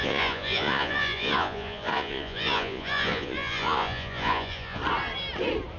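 A youth football team shouting together in unison, many high young voices in rhythmic group calls about twice a second.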